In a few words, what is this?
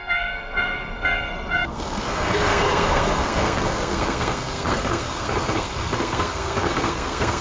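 train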